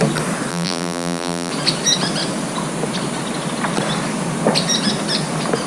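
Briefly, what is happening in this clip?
Scattered raindrops tapping on the GoPro's housing over a light rain hiss.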